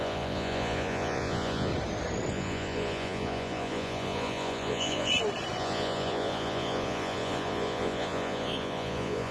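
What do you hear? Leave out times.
Road traffic from a passing convoy of cars, trucks and motorcycles, a steady drone of engines and tyres.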